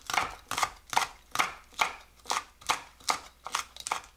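Chef's knife mincing cheongyang green chili peppers on a wooden cutting board: a steady run of knocks of the blade on the board, about two and a half a second.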